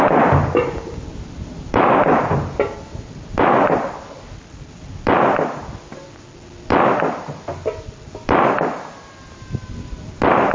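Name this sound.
pistol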